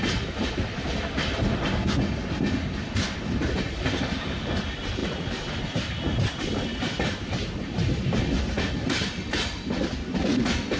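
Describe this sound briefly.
Express passenger train running along the track, heard from a coach: a steady rumble with the clickety-clack of wheels over rail joints.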